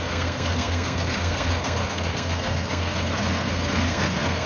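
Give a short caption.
Yanmar AW70V rice combine harvester running steadily while cutting rice, its diesel engine and threshing machinery making a low pulsing drone.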